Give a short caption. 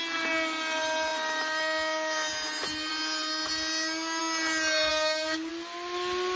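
Table-mounted router running with a steady high whine as a hardwood strip is fed past the bit to cut a rounded edge. The pitch sags slowly under the cut and climbs back.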